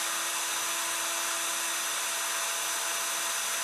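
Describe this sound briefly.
Bosch plunge router running steadily at full speed, its bit cutting into wood flooring.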